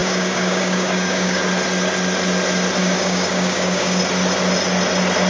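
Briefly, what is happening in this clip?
Walker MD mower's Kubota D722 three-cylinder diesel engine running steadily under load while it drives a front broom attachment sweeping concrete, with a low, evenly pulsing hum.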